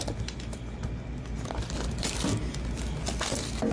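Packaging of a hockey card tin torn and crinkled open by hand, with a few sharp crackles.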